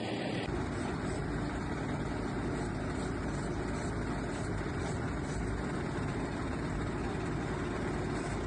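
Truck-mounted borewell drilling rig running steadily: a heavy engine's even drone under a dense machinery noise, the deep rumble filling in a little under half a second in.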